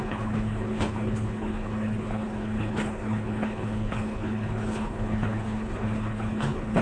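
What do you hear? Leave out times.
Steady low hum of bakery equipment.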